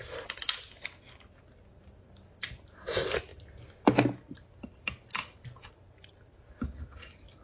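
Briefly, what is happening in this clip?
Close-miked mouth sounds of eating spicy beef bone marrow: chewing.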